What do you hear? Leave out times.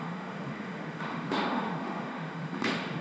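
Tennis ball impacts during a rally in an indoor tennis hall: four sharp pops of the ball off the racket and court.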